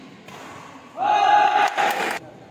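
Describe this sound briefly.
Shouts and cheers from players and spectators at a badminton match in a large hall.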